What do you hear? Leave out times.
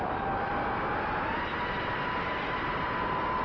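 FPV quadcopter's electric motors and propellers, heard through the onboard camera.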